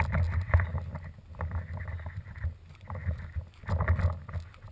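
Footsteps crunching through dry leaf litter and bark chips, in irregular thumps and rustles, with low rumbling buffeting on the action camera's microphone.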